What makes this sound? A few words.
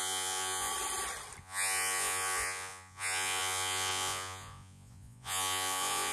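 RC car motor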